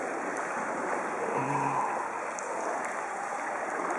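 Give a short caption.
Plastic kayak paddles dipping into and splashing the water, over a steady wash of lapping water, with occasional sharper splashes or knocks.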